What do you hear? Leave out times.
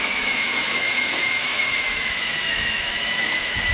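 Robotic snow shovel's electric motor running with a steady high whine and a rush of noise.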